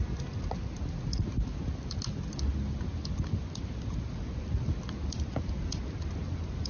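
Wood campfire burning low on glowing embers, crackling faintly with irregular small pops and ticks.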